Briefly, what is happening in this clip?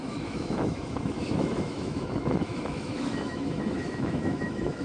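Alstom light-rail tram running in along street track and slowing to a stop at the platform.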